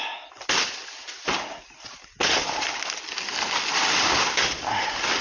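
Two sharp chopping blows into a banana plant's trunk, then the cut banana plant topples, its big leaves crashing and rustling for about two seconds, with one more sharp crack near the end.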